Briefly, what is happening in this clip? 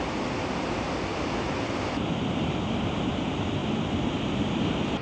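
Ocean surf.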